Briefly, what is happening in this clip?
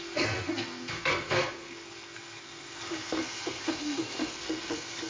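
Wooden spatula stirring crumbled paneer into frying onion-tomato masala in a non-stick pot, over a steady sizzle.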